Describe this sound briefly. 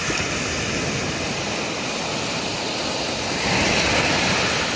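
Sea waves breaking on the shore: a steady wash of surf noise that swells and ebbs.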